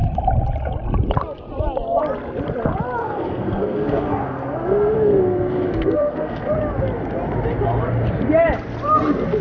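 Hot tub water churning and bubbling, heard deep and muffled through a camera dipping under and out of the water.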